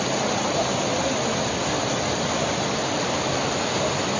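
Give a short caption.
Snowmelt-fed mountain waterfall rushing steadily: an unbroken hiss of falling water at an even level throughout.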